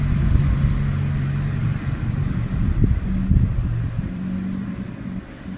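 Zero-turn riding mower's engine running steadily as it drives across the lawn, growing fainter near the end as it moves away.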